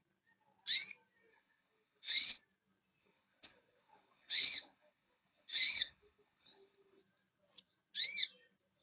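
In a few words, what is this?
sunbird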